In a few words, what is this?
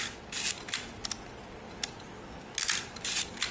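camera shutter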